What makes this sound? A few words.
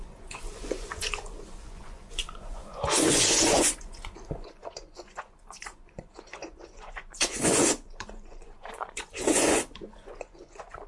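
eating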